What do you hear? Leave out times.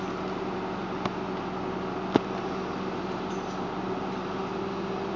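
Valtra Valmet 6800 tractor's diesel engine running at a steady pitch while it works a log-loading crane.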